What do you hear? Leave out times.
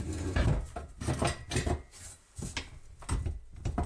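Steel square tubes and bolts handled on a wooden workbench.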